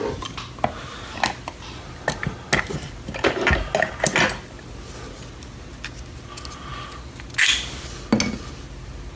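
Small metal clicks and taps from a Mul-T-Lock Garrison lock and its cylinder being handled and locked back up with its key. One sharp, loud click comes about seven and a half seconds in, followed by a smaller one.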